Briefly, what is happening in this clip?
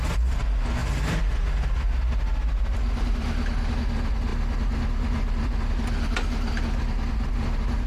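The International 1800 dump truck's engine running steadily, drawing vacuum for the brake booster while the brakes are bled.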